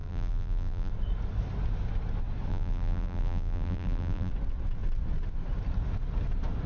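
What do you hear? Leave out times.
Jeep Wrangler Unlimited driving on a paved road, heard from inside the cab: a loud, steady rumble of engine and tyres.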